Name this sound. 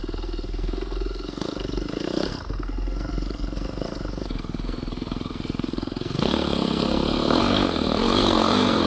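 motorcycle engine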